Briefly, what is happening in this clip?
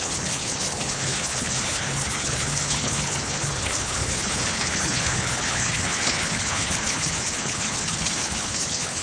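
Heavy rain pouring steadily onto lawns, pavement and roofs: an even hiss full of tiny drop ticks.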